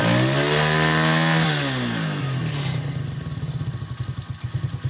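A 125 cc ATV's single-cylinder four-stroke engine is revved up once and falls back over about two seconds, then settles into an uneven, pulsing idle. The carburetor's mixture screw is set one and a half turns out, which the mechanic judges not right.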